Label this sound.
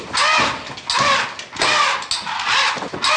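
mechanism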